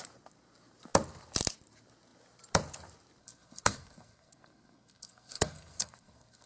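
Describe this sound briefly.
Cold Steel Trail Hawk tomahawk chopping into a dead standing tree.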